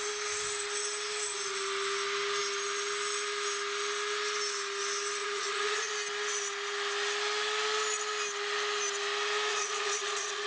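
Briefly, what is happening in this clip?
Angle grinder with a cut-off wheel running at a steady high whine while cutting through chicken wire.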